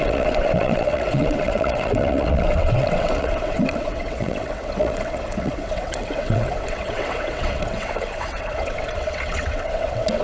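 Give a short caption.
Muffled underwater sound through a submerged camera: water moving and gurgling around the housing, with a steady hum in the background.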